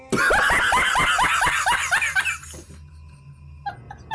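A loud burst of laughter: quick repeated 'ha' syllables, about four a second, each falling in pitch, dying away a little under three seconds in. Near the end a quieter, steady rhythm of short pitched blips starts.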